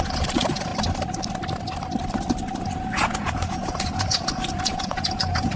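Close-miked wet chewing and lip smacking, a dense run of small sticky clicks, as rice mixed with fish curry is handled and eaten by hand. A faint steady tone sits underneath.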